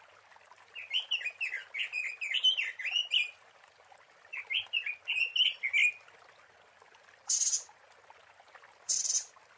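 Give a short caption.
Female Pekin robin (red-billed leiothrix) lure calls.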